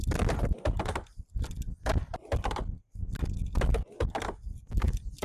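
Skateboard on a wooden backyard mini ramp: wheels rolling over the plywood, with repeated sharp clacks and slams of the board and feet hitting the ramp. The sound breaks off abruptly several times between quickly cut attempts.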